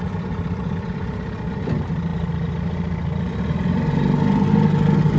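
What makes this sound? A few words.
outboard motor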